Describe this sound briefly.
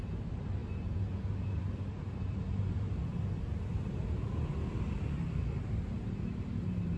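Busy city road traffic: a steady mix of passing cars and engines, with indistinct voices of people nearby.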